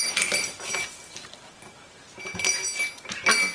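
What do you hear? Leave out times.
A small Christmas ornament clinking and rattling on a tile floor as a puppy bats it about, with a high metallic ringing over the clicks.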